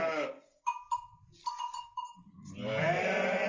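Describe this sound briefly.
Sheep bleating.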